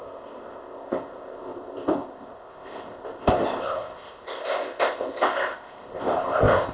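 Kitchen handling noise: cutlery and dishes clinking and knocking. There are a few separate knocks, the loudest about three and a half seconds in, then a busier run of clinks and clatters over the next few seconds.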